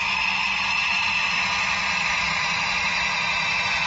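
Märklin model diesel locomotive running on the track: a steady whir of its motor and running gear, slightly louder in the first second.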